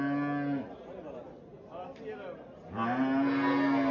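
Cattle mooing: two long, steady moos, the first ending about a second in and the second starting about three seconds in.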